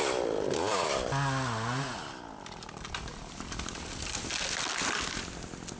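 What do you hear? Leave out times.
Echo CS-400 two-stroke chainsaw running and revving.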